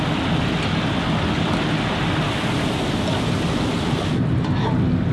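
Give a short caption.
Chicken deep-frying in oil, a loud, steady sizzle.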